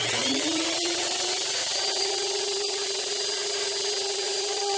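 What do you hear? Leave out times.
A sharp click.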